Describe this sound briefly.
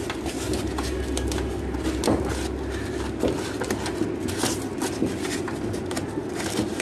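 Hand rubbing and scraping against the taped pipe insulation beneath a wall-mounted split air conditioner's indoor unit, with scattered clicks and knocks over a steady low hum.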